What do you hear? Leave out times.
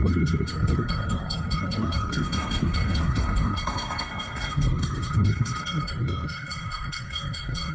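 Railway level-crossing warning bell ringing with rapid, evenly repeated strokes while the barriers lower.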